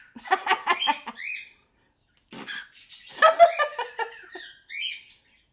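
Grey cockatiel chattering in two bouts, with short rising-and-falling chirps; the second bout is longer.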